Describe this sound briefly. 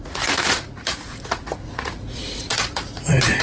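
Worn paper sleeves of old 7-inch vinyl extended-play records rustling and crinkling as they are handled, in a handful of short, sharp bursts.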